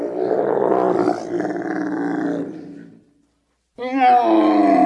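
Camels bellowing: a long rough, throaty grumble lasting about three seconds that fades away, then, after a brief pause, a higher moaning call with a slightly falling pitch starting about four seconds in.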